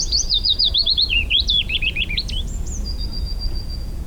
Walking Holme Digley
Birds and Bees. I don know what the main bird is but there is a Curlew once a couple of bees and a sheep.
Kirklees, UK